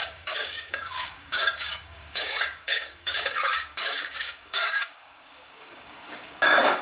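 Freshly cooked grated carrots being stirred and scraped around a non-stick kadhai in hot ghee, with a light sizzle under it: short strokes about twice a second that stop about five seconds in, then one more stroke near the end.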